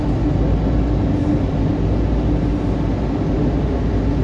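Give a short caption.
Steady low rumble with a faint constant hum: the idling engines of a Boeing wide-body twin-jet as it taxis slowly in to the gate.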